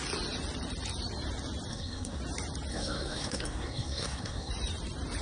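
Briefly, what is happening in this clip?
River water trickling under a steady low rumble, with two sharp clicks.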